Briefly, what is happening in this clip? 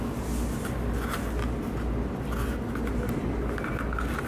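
Thread being drawn through stitching holes and a leather holster being handled during hand saddle stitching: faint scattered rasps and rustles over a steady low hum.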